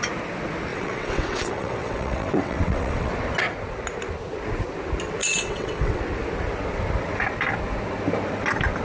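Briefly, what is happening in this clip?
Glasses and dishes clinking and knocking as they are picked up and set down on shelves: about a dozen separate knocks.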